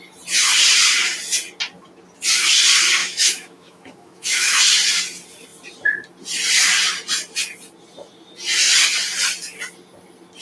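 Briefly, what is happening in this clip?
A foot rubbing on the floor as the heel draws slow circles.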